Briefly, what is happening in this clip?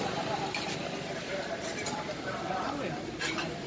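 Background murmur of diners talking, with a few sharp clinks of plates and cutlery.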